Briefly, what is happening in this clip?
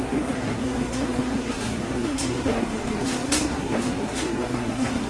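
Laundromat room tone: a steady low electrical and machinery hum, with scattered faint ticks.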